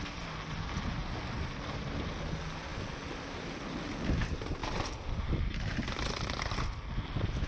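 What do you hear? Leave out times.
Mountain bike rolling fast over cobblestones, the tyres and frame rattling, with wind buffeting the microphone.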